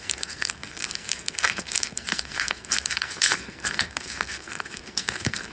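Clear plastic photocard sleeves and a plastic card holder crinkling and rustling in the hands as cards are slid in and out: a rapid, irregular run of short crackles.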